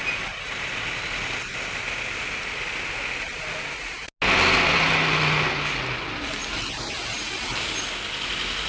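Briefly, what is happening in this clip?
Busy road traffic at a crowded junction: the engines of trucks, auto-rickshaws and cars run together in a steady noise.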